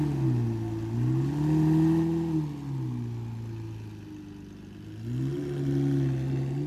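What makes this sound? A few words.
car engine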